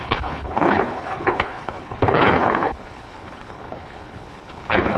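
Fistfight sound on an old film soundtrack: a run of sharp knocks and thuds from punches and scuffling, with a louder crash about two seconds in and another thud near the end.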